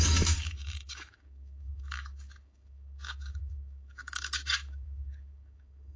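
Tools and small parts handled on a workbench while a saw's new power lead is fitted into its clamp: one loud clatter at the start, then scattered small clicks and scrapes. A steady low hum runs underneath.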